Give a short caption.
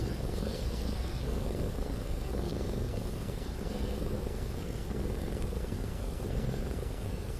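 Domestic cat purring steadily.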